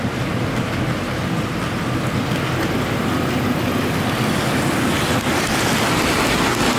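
Hornby Class 60 OO gauge model diesel locomotive running on the track. Its central can motor hums and its wheels ring on the rails, growing steadily louder as it draws near. Fast light clicking sets in as it passes about two-thirds of the way in. The model is brand new and is being run in at about 50% power so that its gears and drive line bed in.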